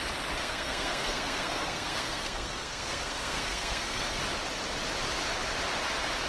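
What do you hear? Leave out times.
Rough surf: waves breaking and churning in choppy sea, a steady, loud rush of water.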